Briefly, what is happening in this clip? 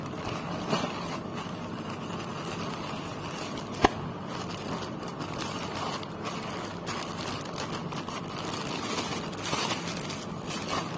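Plastic courier mailer bag and clear plastic wrapping crinkling and rustling as a parcel is opened by hand, with two sharp clicks along the way.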